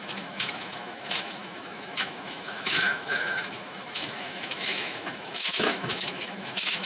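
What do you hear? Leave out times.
Plastic LEGO Technic pieces clicking and rattling as they are handled and pressed together: scattered small sharp clicks.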